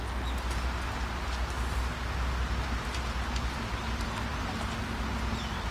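Steady rain falling on a pond surface: a continuous hiss with faint scattered drop ticks, over a steady low rumble.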